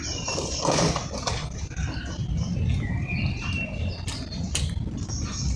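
Light rain pattering on an umbrella, with scattered drop taps, the loudest about a second in.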